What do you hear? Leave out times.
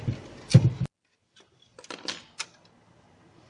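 Handling noise from a Bose 301 speaker cabinet with its woofer removed.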